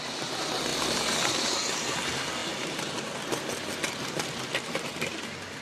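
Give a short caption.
00 gauge model train running past close by.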